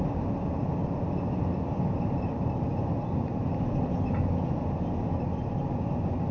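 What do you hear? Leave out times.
MAZ truck crane under way on the road: steady engine drone and road noise with a faint hum, unbroken throughout.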